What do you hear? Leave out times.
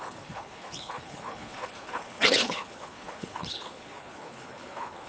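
A congested boxer coughing.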